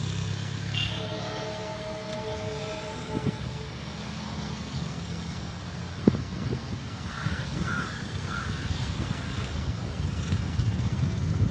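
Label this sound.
train horn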